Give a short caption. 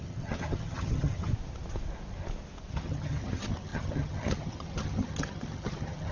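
Footsteps walking at a steady pace on a stony dirt path, over a low rumble.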